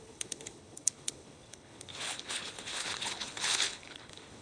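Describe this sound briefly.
Long thin wooden stick being split lengthwise by hand, its wood fibres crackling and tearing in a scatter of sharp clicks as the halves are pulled apart.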